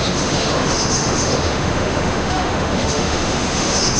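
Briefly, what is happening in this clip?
Small birds chirping in quick runs of short, high chirps, three bouts in all, over a steady hiss of outdoor city noise.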